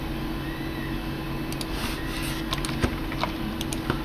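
A few separate clicks from a computer mouse and keyboard over a steady low electrical hum.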